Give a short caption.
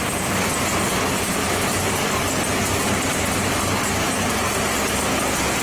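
A 632-cubic-inch big-block Chevrolet V8 marine engine idling steadily at about 1,000 rpm on an engine dynamometer.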